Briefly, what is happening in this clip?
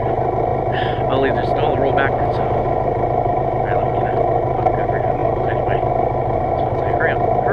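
Benelli TRK 502 parallel-twin motorcycle engine idling at a stop.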